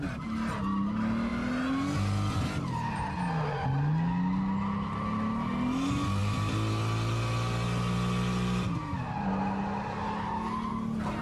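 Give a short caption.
Drift car heard from inside the cabin: the engine revs climb and drop again and again while the tyres squeal and skid through a drift.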